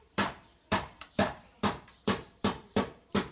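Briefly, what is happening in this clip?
Hammer blows.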